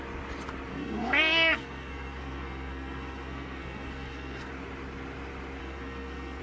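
Domestic cat meowing once, briefly, about a second in, the pitch rising and then falling. A steady low hum runs underneath.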